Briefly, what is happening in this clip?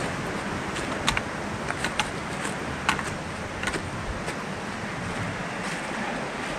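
Steady rushing of a mountain stream.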